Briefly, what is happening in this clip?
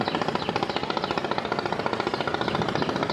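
A large boat diesel engine running steadily, with a rapid, even pulsing beat.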